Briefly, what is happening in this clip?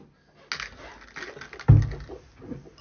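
Knocks and small handling noises at a table.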